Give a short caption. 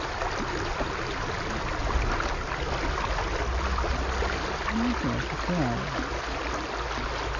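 Flowing water of a small river running steadily, a constant even rush.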